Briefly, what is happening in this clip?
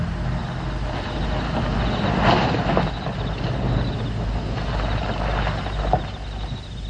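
A 1960s police sedan's engine running as it drives up and pulls to a stop.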